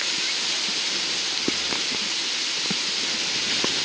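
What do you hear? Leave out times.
Steady jet hiss from a taxiing Boeing 757 freighter, with a few short sharp clicks scattered through.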